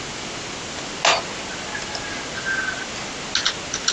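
A few isolated computer keyboard keystrokes over faint room tone: a single click about a second in and a quick pair near the end.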